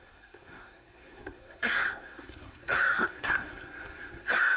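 Three loud, rough bursts of a person's breath close to the microphone, about a second apart.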